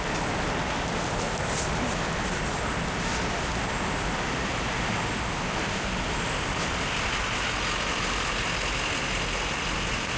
The general ambiance of Lexington Avenue in Manhattan, NYC. Sound of cars, workers, and people walking by.